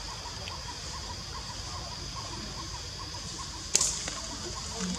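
Forest background of a steady high insect drone with a faint chirp repeating about three times a second, broken by one sharp snap about three and a half seconds in.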